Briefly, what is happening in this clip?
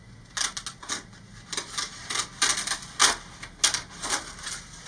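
Thin polystyrene vacuform sheet being scored with a hobby knife and flexed along the score.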